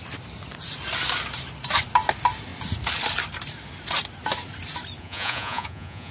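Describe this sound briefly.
Steel mason's trowel scraping and spreading mortar along the tops of concrete blocks in quick repeated strokes, with a few short metallic clinks of the trowel.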